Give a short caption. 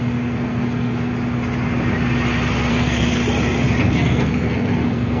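A SANY excavator and a Mitsubishi dump truck running with a steady low engine hum while soil is loaded into the truck.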